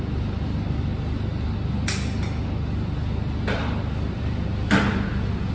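A few sharp clicks and knocks, four in all, the loudest about five seconds in, over a steady low hum.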